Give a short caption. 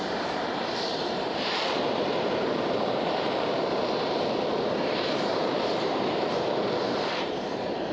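Steady rushing roar from SpaceX's Starship Booster 7 on the launch mount as it vents gas after an unexpected ignition at its base, with a few brief sharper hisses.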